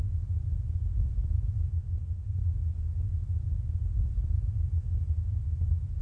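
A steady deep rumble with no clear tune or pitch. A faint hiss comes in near the end.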